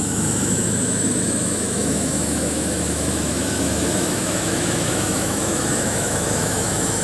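Large outdoor PA sound system with end-fire subwoofer stacks playing at high volume: a loud, dense wall of sound with steady deep bass, which shifts about three and a half seconds in.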